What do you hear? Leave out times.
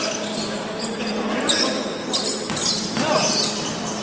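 Basketball being dribbled and bounced on a hardwood court, with players' voices calling out, echoing in a large sports hall.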